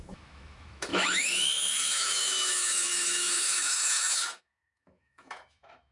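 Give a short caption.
Stanley FatMax cordless circular saw starting up with a quickly rising whine.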